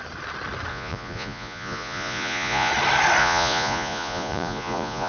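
Wind rushing over the microphone with the running noise of a vehicle travelling along a dirt road, swelling louder for a couple of seconds around the middle.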